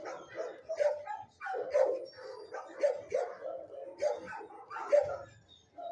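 Shelter dogs in neighbouring kennels barking over and over, overlapping barks every half second or so, with a short lull about five and a half seconds in.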